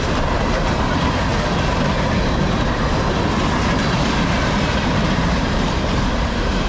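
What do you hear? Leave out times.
Freight train cars rolling past at about 49 mph: a steady, loud rumble and clatter of steel wheels on the rails.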